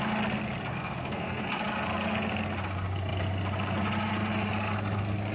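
Electric motors of a robotic bicycle running under test signals for system identification: a steady hum with a high whine and hiss that swells and fades about every two seconds.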